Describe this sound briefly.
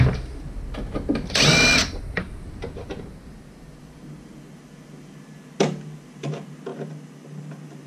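Cordless drill run in short bursts to deburr freshly drilled holes in the sheet-metal case of a toaster oven, with metal knocks and handling sounds between the bursts.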